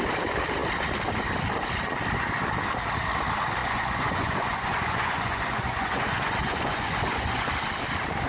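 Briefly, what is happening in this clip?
Nissan Navara ute's engine running under load as it tows a bogged ute through soft sand, with wind rumbling on the microphone.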